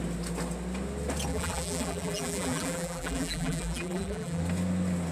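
Engine and hydraulics of a grapple-arm machine working under load, the engine pitch rising and falling. Scattered metal clunks and creaks come from a scrapped car body being set on top of another in the crusher bed.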